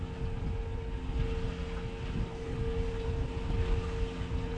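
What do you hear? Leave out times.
A boat's motor humming steadily at one pitch, with wind rumbling on the microphone.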